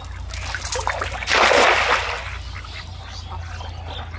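Cast net thrown out over shallow water: a brief rustle of the net, then a splash as it lands, about one and a half seconds in, lasting about half a second.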